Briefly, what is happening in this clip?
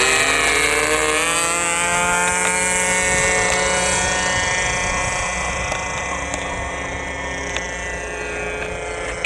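Small .15-size nitro glow engine of a radio-controlled model airplane running at high throttle in flight, a high buzz that swells and fades as the plane makes three passes, its pitch dropping each time it goes by.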